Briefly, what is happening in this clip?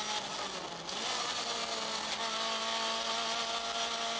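Rally car engine heard from inside the cabin, running hard under load on a special stage.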